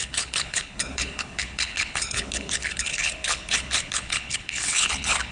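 A metal spoon beats egg yolks in a clay bowl, clicking against the bowl in a quick, steady rhythm of about five or six taps a second.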